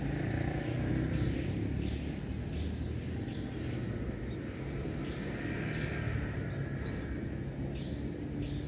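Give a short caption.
Outdoor ambience.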